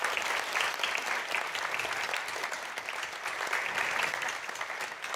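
Audience applauding: many people clapping together, steady and dense throughout.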